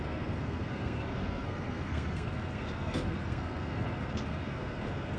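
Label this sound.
car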